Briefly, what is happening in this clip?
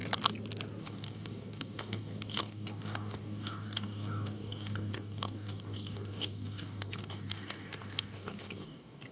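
Biting and chewing crunchy fried quail, the small bones crunched through, heard as many small sharp crunches and crackles at irregular intervals.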